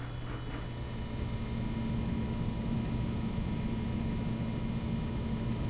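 Water-cooling pump of an EVGA RTX 2080 Ti XC Hybrid graphics card, a steady refrigerator-like hum with a thin high whine over it: the pump noise the owner is hunting down. It cuts off suddenly at the end.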